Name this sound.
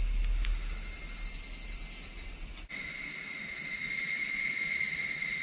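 cicada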